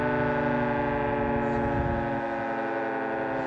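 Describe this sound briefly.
Federal Signal 2T22 rotating two-tone civil-defence siren sounding its chord.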